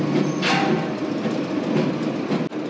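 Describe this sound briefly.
Potato packing machinery running continuously: a rattling, clattering mechanical noise with a steady motor hum underneath.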